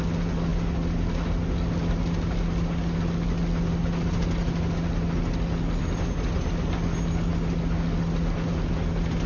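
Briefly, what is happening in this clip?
Peterbilt semi truck cruising at steady highway speed, heard from inside the cab: a constant low engine drone over road rumble.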